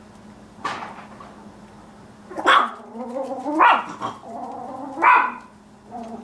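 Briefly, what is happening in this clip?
Chihuahua barking.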